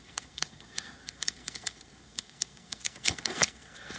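Pages of a worn paperback comic book being flicked through under a thumb: faint quick paper ticks and flutters, with a few louder handling sounds near the end.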